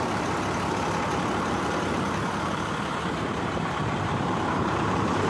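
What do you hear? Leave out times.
International 4300 service truck's diesel engine idling steadily.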